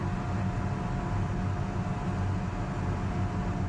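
Farm tractor's engine and drivetrain running steadily under load, heard from inside the cab as a continuous low rumble with a faint steady whine above it.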